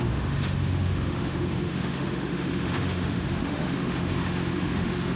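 Small speedboat's engine running steadily under way, with water rushing and splashing along the hull.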